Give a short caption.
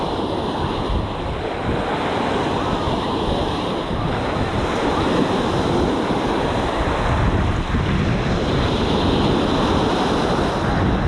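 Small ocean waves breaking and washing up a sandy shore in a steady wash of surf, mixed with wind buffeting the microphone.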